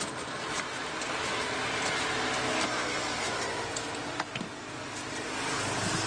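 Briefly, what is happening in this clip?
Steady road traffic noise, with scattered light clicks as fried pempek is cut into pieces on a wooden cutting board.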